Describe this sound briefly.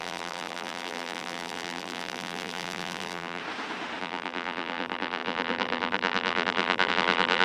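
JR East E653-1000 series electric multiple unit running past.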